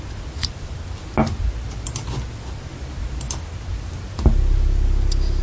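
A few sharp computer-mouse clicks, then about four and a half seconds in, the 8-inch Philips woofer, running in free air, starts playing a very low test tone: a steady low hum with a fast flutter, its cone pumping visibly.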